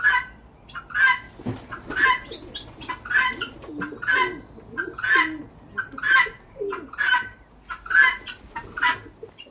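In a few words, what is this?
guineafowl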